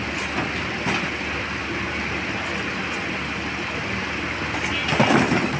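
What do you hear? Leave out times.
Burnt lime being raked out of the base of a lime kiln with a long iron rod: scattered knocks and clatter of lumps over a steady rushing noise.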